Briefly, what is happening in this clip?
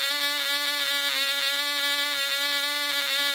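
Cox Tee Dee .049 two-stroke glow engine running at high speed on a test stand: a loud, steady, high-pitched whine that holds one pitch.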